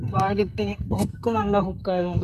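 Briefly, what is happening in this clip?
Low rumble from a handheld camera being moved about in a flooded grassy field.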